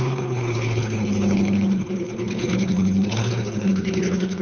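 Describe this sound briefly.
Ford GT's supercharged 5.4-litre V8 idling loudly just after start-up, with a few short throttle blips that raise and drop its pitch.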